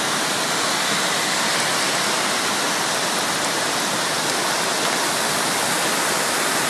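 Steady, even hiss of heavy rain together with the rush of fast-flowing floodwater.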